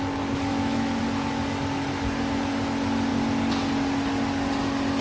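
A steady machine hum with a constant low tone that does not change.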